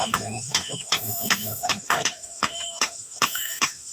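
Crickets chirping steadily, with a run of sharp clicks close by, several a second.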